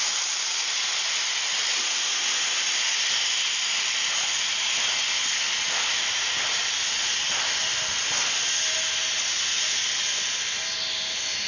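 Steam locomotive hissing steadily and loudly with escaping steam, until the sound cuts off abruptly near the end.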